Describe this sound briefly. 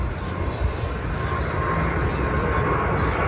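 FedEx cargo jet on landing approach passing low overhead.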